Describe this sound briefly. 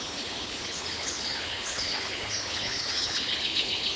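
Steady rush of a river running over rocky rapids.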